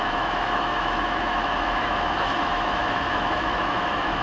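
Steady cabin noise inside a stopped car: a low rumble and hiss with one constant whine, unchanging throughout.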